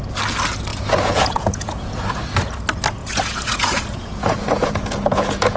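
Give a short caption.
Water sloshing and gurgling as the flooded stern well of a small boat is emptied by hand, with irregular splashes and scrapes over a steady low hum.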